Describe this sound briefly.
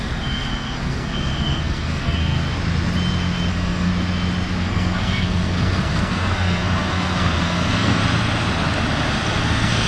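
Heavy diesel machinery running steadily.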